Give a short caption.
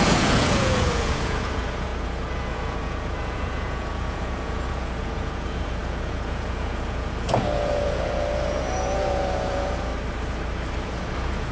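Car engines running, their pitch rising and falling as they rev. One sharp click late on.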